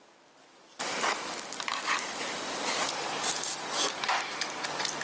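About a second of near silence, then continuous crackling and crinkling with scattered clicks: hands handling materials on a tabletop, such as a foil pie tin and paper.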